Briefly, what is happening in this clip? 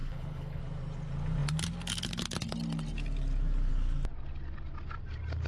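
Car engine running low as the car creeps forward, its tyre rolling over and crushing small objects: repeated cracks and crunches over a steady engine hum that shifts a little in pitch.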